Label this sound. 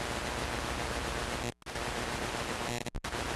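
tape static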